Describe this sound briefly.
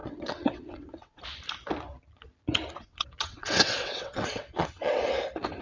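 Close-miked mukbang eating: wet chewing of fatty mutton curry with finger-millet dhido, mixed with squelching as fingers squeeze and gather the oily food on the plate. It comes in irregular clusters with short pauses.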